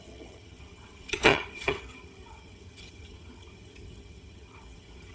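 Kitchenware knocking on a worktop: three quick clinks close together about a second in, from a kitchen knife and a ceramic pie dish being handled.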